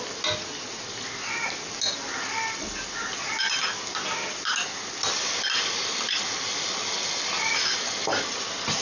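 Sliced onions and green chillies sizzling in coconut oil in a pressure cooker, with a steel spoon stirring and clinking against the pot about ten times.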